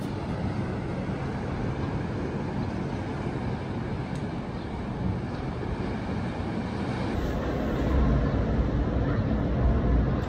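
Steady outdoor ambience, an even wash of noise with no distinct events; a low rumble grows about seven seconds in.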